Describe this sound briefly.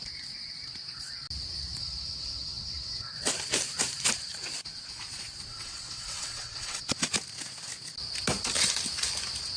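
A blade chopping and carving wood: runs of quick sharp taps and knocks.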